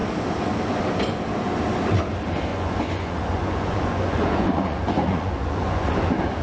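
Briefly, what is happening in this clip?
Sanyo Electric Railway 3000-series electric train running, heard from inside the passenger car: a steady rolling rumble with a few clicks of the wheels over rail joints.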